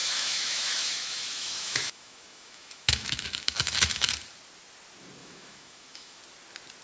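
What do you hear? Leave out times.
Hot oil sizzling steadily in a small pot of frying donuts.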